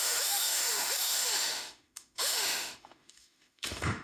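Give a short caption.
Cordless drill-driver running in short bursts, its motor pitch sliding up and down as it drives screws into T-nuts.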